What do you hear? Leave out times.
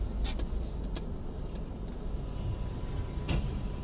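Low, steady vehicle rumble with a few faint clicks.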